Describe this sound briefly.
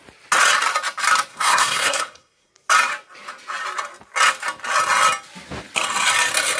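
A small metal scoop scraping gritty sand across a concrete floor in about a dozen short, irregular strokes.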